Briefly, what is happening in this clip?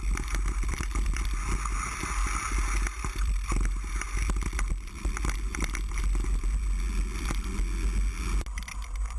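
Mountain bike ridden down a dirt forest trail, heard from an on-board camera: a constant deep wind rumble on the microphone, with irregular rattling and clattering from the bike over the rough ground.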